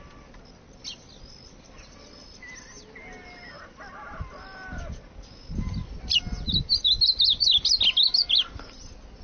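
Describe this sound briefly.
Small songbirds calling.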